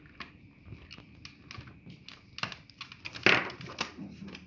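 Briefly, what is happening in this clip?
Plastic clips of a Volkswagen Passat B5 centre dashboard air-vent grille clicking and creaking as a small screwdriver prises the outer cover loose, with irregular sharp clicks and knocks of plastic being handled.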